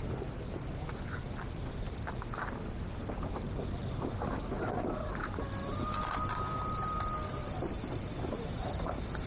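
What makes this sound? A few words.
insect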